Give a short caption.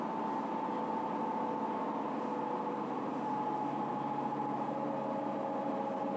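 Running sound inside a JR Kyushu 103 series motor car: the MT55 traction motors and gears whine over the rumble of the wheels on the rails.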